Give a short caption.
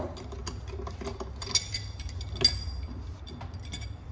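Metal-on-metal clinks as the steel valve adapter is worked off the retrieval tool's inner barrel with a spanner: four sharp clinks with brief ringing.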